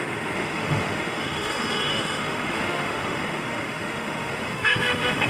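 Steady rush of a muddy river in flood churning past a bridge after heavy rain. A vehicle horn toots in a few short beeps about five seconds in.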